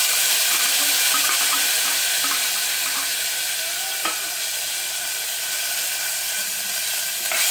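Oily canned tuna sizzling in a hot stainless steel pot: a steady hiss that slowly eases off, with a few light knocks from a wooden spatula scraping the tin and the pot.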